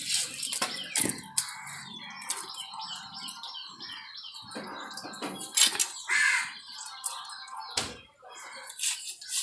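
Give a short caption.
Crows cawing now and then, over the scraping and cutting of a knife working the scaly skin off a large fish.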